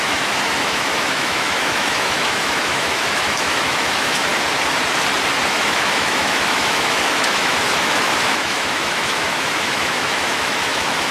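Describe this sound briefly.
Steady rain falling on plant leaves: an even hiss of many drops.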